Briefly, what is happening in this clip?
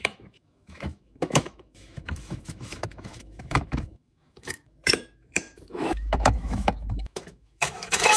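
Glass food containers and glass spice jars being handled and set down on kitchen counters: an irregular run of sharp clicks, taps and knocks.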